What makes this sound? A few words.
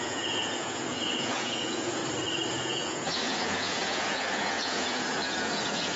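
crickets and birds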